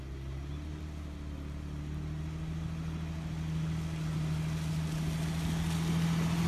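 Infiniti FX35's 3.5-litre V6 engine running steadily at low revs as the SUV creeps closer over a muddy dirt track, growing gradually louder. Near the end the engine revs up, its pitch rising sharply.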